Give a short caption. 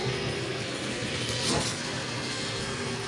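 A vehicle engine idling steadily.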